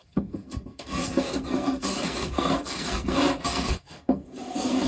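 Hand sanding the edges of a spruce box panel: quick back-and-forth rubbing strokes of abrasive on wood, with a short pause about four seconds in.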